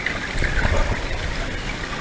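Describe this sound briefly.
Muffled underwater water noise picked up by a submerged camera: faint gurgling and bubbling.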